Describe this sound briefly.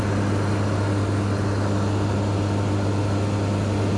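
Piston engine and propeller of a small single-engine plane in cruise flight, a steady unchanging drone heard from inside the cabin.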